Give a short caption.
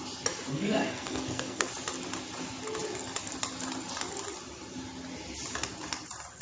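A metal utensil beating thin batter in a ceramic bowl, with quick, irregular clicks of metal against the bowl's side.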